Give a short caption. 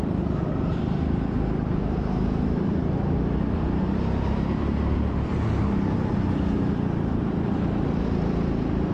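Onboard sound of a go-kart engine running at racing speed, its pitch rising and falling as the kart accelerates out of corners and lifts into them.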